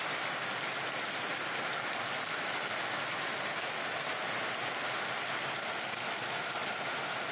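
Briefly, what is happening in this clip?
Heavy rain pouring down steadily onto ground, plants and roofs, an even hiss with no let-up.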